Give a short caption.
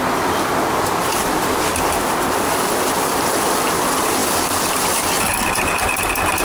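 Wire whisk stirring crushed Oreo cookie crumbs into a wet batter in a glass bowl.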